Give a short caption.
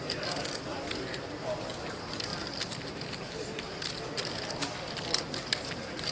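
Poker tournament room ambience: a steady murmur of many distant voices, with frequent short clicks of poker chips being handled.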